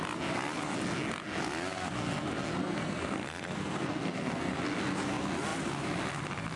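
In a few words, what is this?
dirt bike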